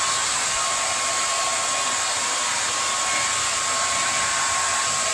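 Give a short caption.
Handheld hair dryer blowing steadily on long wet hair, a constant rush of air with a thin, steady whine from its motor.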